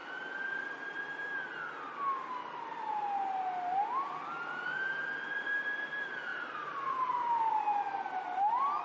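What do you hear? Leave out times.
Police car siren in wail mode.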